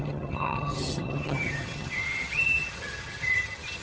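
A few faint, clear whistled bird notes that step up and down in pitch, starting just after a sharp click about one and a half seconds in, over quiet outdoor background.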